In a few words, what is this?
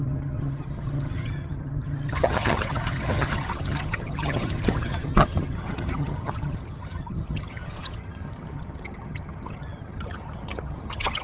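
fish splashing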